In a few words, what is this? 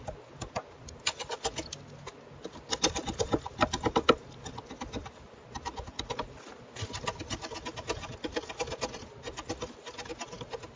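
chisel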